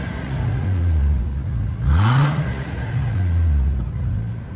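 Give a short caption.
BMW 640i's turbocharged inline-six blipped repeatedly in free revs through an aftermarket T1 valved cat-back exhaust with quad tips.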